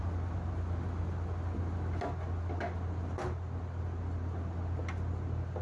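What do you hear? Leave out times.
A cloth wiping down a black plastic salon tool trolley.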